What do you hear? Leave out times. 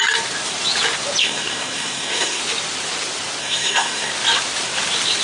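Irregular clinks and taps of metal camp cookware being handled, a tin and a metal mug among them, with a few louder ringing clinks.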